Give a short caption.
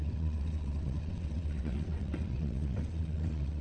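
Railroad cars rolling past.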